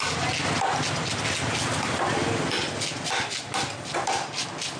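Heavy curved cleaver chopping through a trevally into steaks, each blow knocking onto a thick wooden chopping block, in a string of irregular chops.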